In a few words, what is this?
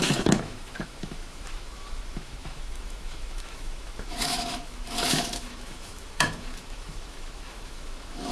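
skimmer and pot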